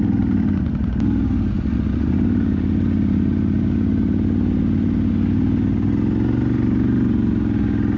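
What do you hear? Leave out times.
ATV engine running as the quad is ridden.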